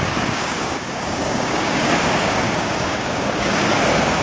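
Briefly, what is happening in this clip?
Ocean waves washing up onto a sandy shore.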